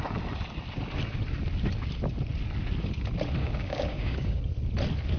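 Wind rumbling on the microphone of a camera mounted on a mountain bike rolling down a dirt and gravel trail, with tyre noise and scattered clicks and rattles from the bike over the rough ground.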